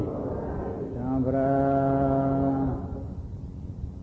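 Male voice of a Burmese Buddhist monk chanting a recitation: a phrase dies away at the start, then one long note is held steady for nearly two seconds and ends, leaving a quieter last second.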